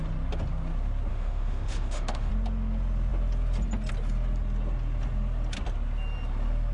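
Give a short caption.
John Deere 3200 telehandler's diesel engine running under hydraulic load as the boom and attachment are worked, its pitch stepping up and down, heard from inside the cab with repeated knocks and rattles.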